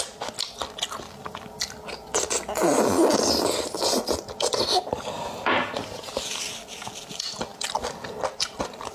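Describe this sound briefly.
Close-miked eating of spicy pig's bone marrow: a dense run of wet mouth clicks, smacks and chewing, with several louder, longer stretches of sucking and biting noise.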